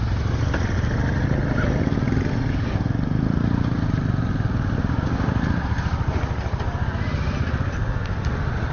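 Motorcycle engine idling with a steady, rapid run of exhaust pulses, then pulling away slowly near the end.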